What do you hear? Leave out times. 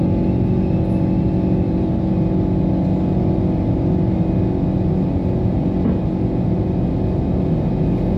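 Cabin noise of an SMRT C151 metro train running into a station: a steady rumble of wheels on rail with the hum of the traction motors, and a few faint clicks.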